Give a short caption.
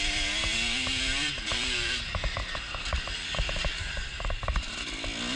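Kawasaki KX250 motocross bike's engine revving up and falling back again and again as it is ridden hard around a dirt track, heard from an on-board camera, with frequent sharp knocks.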